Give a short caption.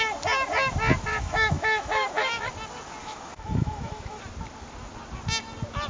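A flock of swans calling.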